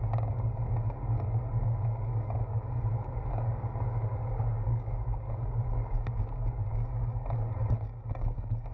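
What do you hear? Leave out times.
Steady, loud low rumble of wind and road vibration picked up by a handlebar-mounted GoPro Hero 4 on a moving bicycle, with many small clicks and knocks from bumps in the pavement.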